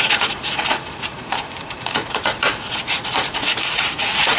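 Hands handling the pages of a hardcover picture book: scattered soft taps and paper rustles, then a page being turned, rustling, near the end.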